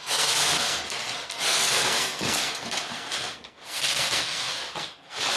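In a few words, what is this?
toilet auger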